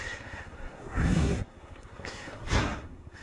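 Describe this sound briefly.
Suzuki Van Van 125's single-cylinder engine idling as the bike is turned around by hand, with several short, loud rushes of noise over it.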